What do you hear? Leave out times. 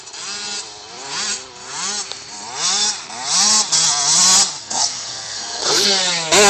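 KTM two-stroke dirt bikes revving hard, the engine pitch climbing and dropping again and again as the riders open and close the throttle.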